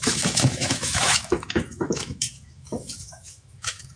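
Plastic shrink wrap crinkling and tearing as small scissors cut it off an album box, with many small clicks, fading to a few scattered faint clicks after about two and a half seconds.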